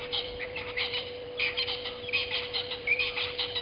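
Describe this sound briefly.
Wild birds calling.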